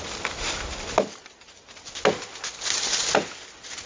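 Axe chopping into a dead elm log: three sharp strikes about a second apart, the first the loudest, with a lighter glancing blow between the second and third.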